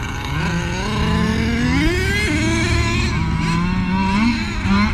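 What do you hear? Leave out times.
Small two-stroke gas engine of a 1/5-scale RC desert buggy revving up and down as it is driven, its pitch rising and falling over and over.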